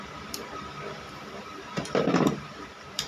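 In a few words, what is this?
hand tools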